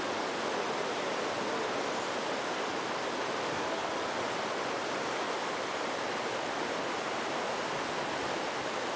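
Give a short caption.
Waterfall rushing down steep rock slabs into a pool: a loud, steady sound of white water, unchanging throughout.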